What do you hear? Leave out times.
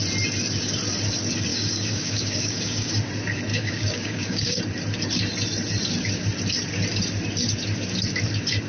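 Kitchen faucet running steadily into a stainless steel sink while a plastic part is rinsed under the stream.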